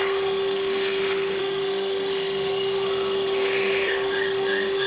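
A steady background hum on a single tone, with one sharp click just after the start. Faint quick chirps, about three a second, begin near the end.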